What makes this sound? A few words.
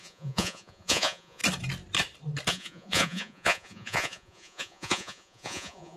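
hoe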